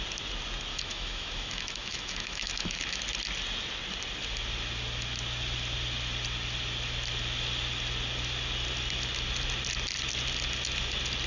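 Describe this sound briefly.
Jeep Wrangler driving slowly on a sandy dirt road, heard from low beside the front tyre.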